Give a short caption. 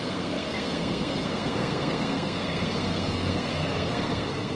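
Coaches of a locomotive-hauled passenger train rolling past close by: a steady, loud noise of wheels running on the rails.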